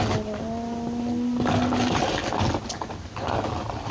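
A child humming one long steady note with closed lips for about two seconds, followed by a few light knocks and rustles of handling.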